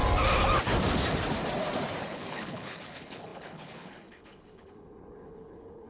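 Car crash: a sudden impact with glass shattering and crackling debris, fading out over about four seconds.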